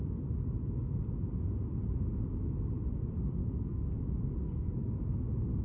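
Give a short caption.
Boeing 737 MAX 8 cabin noise heard from a window seat: the steady rumble of its CFM LEAP-1B engines and airflow, with a faint steady hum.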